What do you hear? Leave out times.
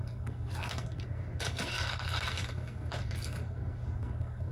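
Dry black beans rustling and rattling in a plastic tub as a child's hand digs and scoops through them, in short irregular bursts.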